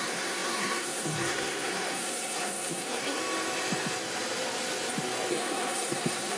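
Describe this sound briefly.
CNC router spindle cutting letter outlines into a sheet panel: a steady machine noise with a few steady tones over it, and brief high-pitched whines that come and go several times.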